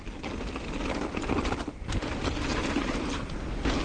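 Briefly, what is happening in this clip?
Mountain bike riding a dirt trail: a steady rumble of tyres and wind buffeting the camera microphone, with many scattered clicks and rattles from the bike over rough ground.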